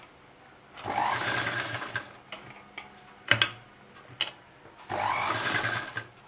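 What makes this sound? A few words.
sewing machine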